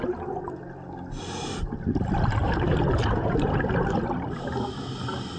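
Scuba diver breathing through a regulator underwater: exhaled bubbles gurgling out, broken by two hissing inhalations, one about one and a half seconds in and a longer one near the end.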